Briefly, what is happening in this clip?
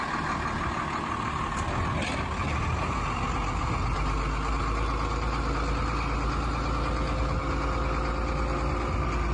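A truck's diesel engine idling steadily.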